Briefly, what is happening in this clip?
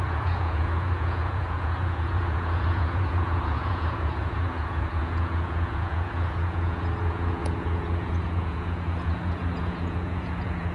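Steady low rumble of outdoor vehicle traffic.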